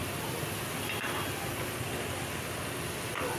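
Gujiyas deep-frying in hot oil in an iron kadhai, a steady sizzle, with a few sharp clinks of a metal slotted spoon against the pan about half a second in and again near the end.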